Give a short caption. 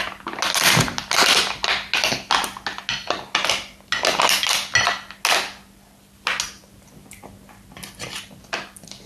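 Crinkling and light clicking of a plastic squeeze pouch of baby food and a plastic spoon being handled, in short scattered bursts.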